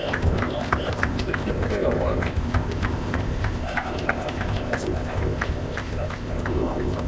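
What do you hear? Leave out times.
Boots of a column of marching sailors striking stone paving, a quick, uneven stream of footfalls with the steps out of cadence. Spectators talk over it.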